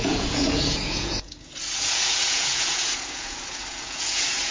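Hot oil sizzling in a wok as a batter-dipped dough piece deep-fries. A few clicks come first, then the hiss sets in about two seconds in, eases a little and swells again near the end as a piece goes into the oil.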